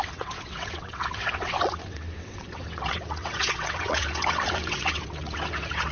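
Shallow muddy water splashing and sloshing in short, irregular bouts as hands dig through mud and legs wade through the water.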